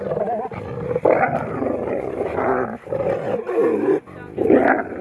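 Gray wolves growling and snarling in a dominance scuffle, in four or five rough bursts with short breaks between them.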